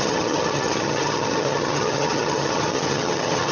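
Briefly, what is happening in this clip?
Empty spiral dough mixer running, its motor and drive giving a steady hum.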